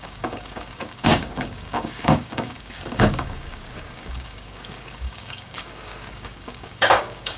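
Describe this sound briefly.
Plastic cling wrap stretched over a crock pot being punctured with a thin skewer: irregular sharp pops and crinkles.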